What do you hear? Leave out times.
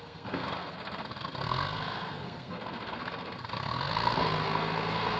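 Kubota tractor's diesel engine working under load as its front blade pushes through brush, the engine note rising and falling.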